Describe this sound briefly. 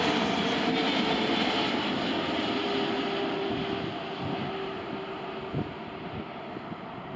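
Boeing 777 jet engines on final approach, passing close: a rising rush that swells to a loud peak and fades.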